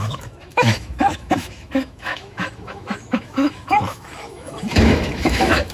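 Small dog whining and yipping in short, excited, rising and falling calls, with panting between them, as it begs to be fed. A louder, noisier burst comes about four and a half seconds in.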